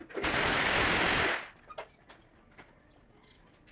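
Power drill running in one loud burst of about a second, drilling overhead into the aluminium sliding-door frame, with a few small knocks afterwards.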